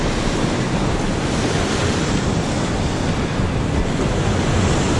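Sea surf washing against a rocky shore, with wind buffeting the microphone: a loud, steady rush.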